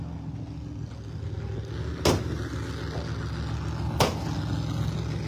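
Two sharp hammer strikes on metal, about two seconds apart, over a steady low engine hum.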